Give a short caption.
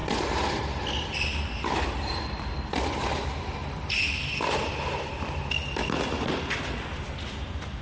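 Tennis rally on a hard court.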